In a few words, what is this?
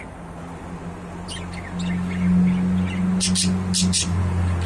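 budgerigar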